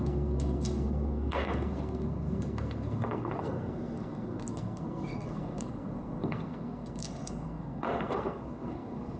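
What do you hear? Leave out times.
Small bolts and Teflon and steel washers clicking and clinking as they are picked up, slid together and set down on a wooden workbench.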